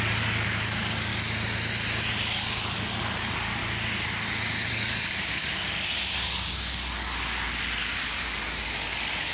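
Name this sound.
road traffic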